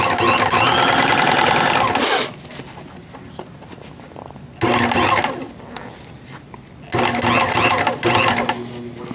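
NC carpet serger stitching the edge of a piece of carpet in three runs, a longer one of about two seconds and then two shorter ones, stopping in between. Each run is a fast, even stream of stitch strokes.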